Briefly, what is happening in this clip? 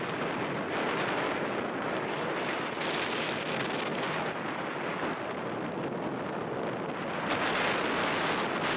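Wind rushing and buffeting over the microphone of a moving motorbike, with its running and road noise underneath.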